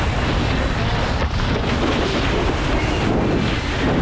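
Wind rumbling and buffeting on a head-mounted GoPro's microphone as the wakeboarder is towed at speed over the water, with one sharp knock about one and a half seconds in.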